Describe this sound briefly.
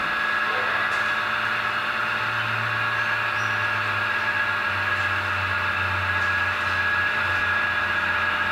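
HO scale model train climbing a plywood helix.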